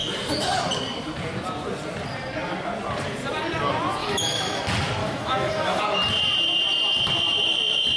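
A basketball bouncing on a hardwood gym floor, with players' voices echoing in the hall. From about five and a half seconds in, a long, steady, high-pitched tone sounds over them.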